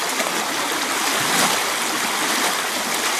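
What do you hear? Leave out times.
River water rushing through open rapids, a steady, even rush that stays level throughout.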